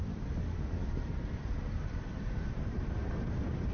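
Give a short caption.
Wind rushing over the microphone of a camera on a moving vehicle, over a steady low road and engine rumble.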